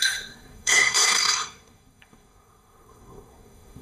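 A metal spoon clinking and scraping against a ceramic mug while stirring chai: a short clink at the start, then a louder, ringing stretch of stirring about a second in that stops before the two-second mark.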